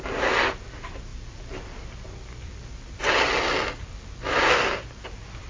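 Steel palette knife smearing thick heavy-body acrylic paint across a canvas: three short scraping strokes, one just after the start and two close together past the middle.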